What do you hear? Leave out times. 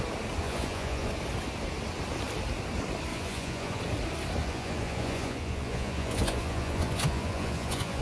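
Small surf waves washing up a sandy beach, with wind buffeting the microphone.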